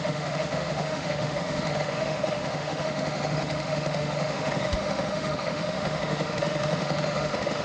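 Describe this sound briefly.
Brother Pacesetter Super Deluxe sewing machine running steadily, stitching decorative pattern number 4 through denim.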